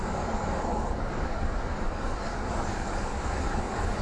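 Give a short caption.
Steady road and engine noise heard from inside the cabin of a moving 1983 Buick LeSabre, with a strong low rumble.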